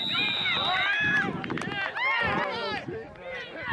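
A referee's whistle sounding one long steady blast that stops about a second in, over spectators and players shouting and cheering.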